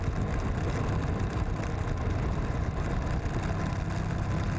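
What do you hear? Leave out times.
Motorcycle riding at highway speed.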